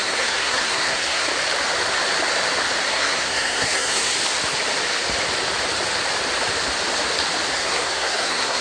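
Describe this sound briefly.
Shallow forest stream running over rocks: a steady, even rush and trickle of water.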